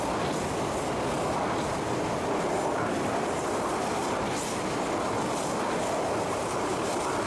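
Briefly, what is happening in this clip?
East Rail Line electric multiple-unit train passing close by on curved track.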